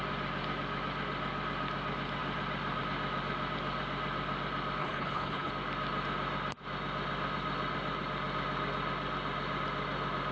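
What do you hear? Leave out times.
Crane truck's engine running steadily to drive the hydraulic crane lifting the tank turret.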